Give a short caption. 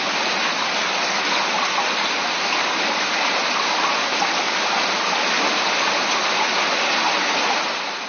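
Steady rain falling, an even hiss that holds without change.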